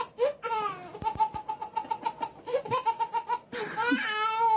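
Baby laughing: quick runs of short, evenly pitched 'ha-ha-ha' pulses, several a second, then a longer drawn-out laughing note near the end.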